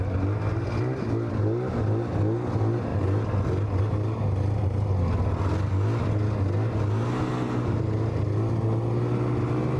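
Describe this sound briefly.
1995 Polaris Indy Trail 500 snowmobile's two-stroke engine running as the sled pulls away and is ridden along.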